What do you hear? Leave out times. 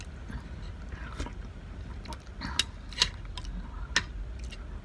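A person eating from a ceramic plate with a spoon and fork: scattered sharp clicks of cutlery and mouth sounds over a steady low hum.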